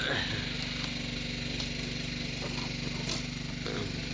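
Engine running steadily with a fast, even throb. A brief falling sound comes just after the start, and there are a couple of light clicks later on.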